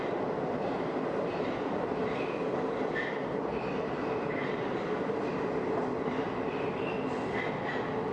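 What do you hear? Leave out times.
Moscow Metro train running through a tunnel, heard from inside the passenger car: a steady rumble of wheels on rail.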